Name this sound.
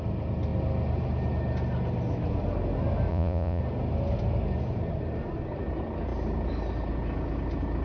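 bus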